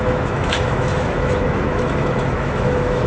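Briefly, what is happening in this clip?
Steady low hum of city traffic.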